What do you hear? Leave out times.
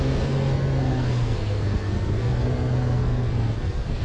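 Small boat's outboard motor running under way, with wind buffeting the microphone and water rushing past the hull.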